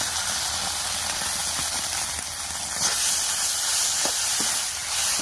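Sliced vegetables stir-frying over a high flame in an iron kadhai: a steady sizzle, with a few light clinks and scrapes from the metal slotted ladle stirring them in the second half.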